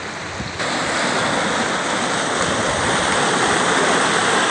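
Muddy floodwater rushing and churning, a steady noise that jumps louder a little under a second in.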